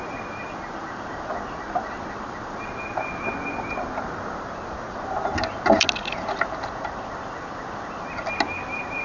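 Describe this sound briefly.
Squirrel's claws and body knocking and scraping against the camera right at the microphone: a couple of single knocks.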